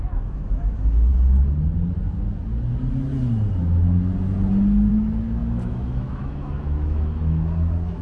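A car engine accelerating along the street close by, its pitch rising, dipping about halfway through, then rising again, over a low hum of traffic.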